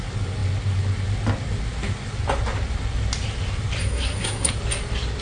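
Wooden pepper mill being twisted over the pan, grinding pepper in a run of quick, even clicks, about three or four a second, starting about three seconds in. A few scattered knocks come before it, over a low steady hum.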